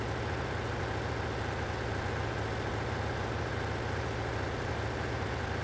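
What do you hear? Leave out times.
Ship's engine-room machinery running steadily: a constant low hum with a hiss above it.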